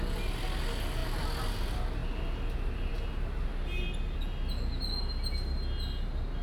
Zhongshan Rd., Central Dist., Taichung City - Next to the bus station
Next to the bus station, Traffic Sound